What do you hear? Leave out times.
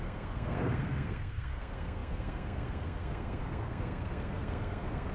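Steady loud wind rushing over a skydiver's helmet-camera microphone under an open parachute canopy, with a deep rumble.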